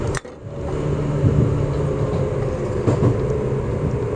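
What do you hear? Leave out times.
Running noise inside a passenger car of an express electric train: a steady rumble of wheels on rail and motor hum.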